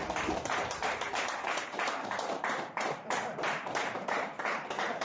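A small group of people clapping their hands in applause, a quick, steady run of claps.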